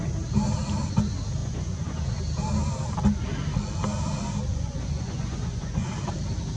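Monkeys calling: a few short, faint pitched cries, spaced a second or two apart.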